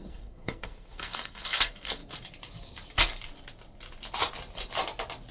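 A trading card pack's wrapper being torn open by hand, with cards being handled: a string of short crinkling rips and rustles, the sharpest about three seconds in.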